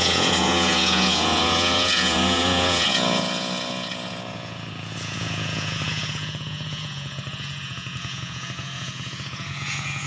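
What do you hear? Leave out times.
Brush cutter engine running hard while cutting through ferns and scrub, its pitch rising and falling over and over.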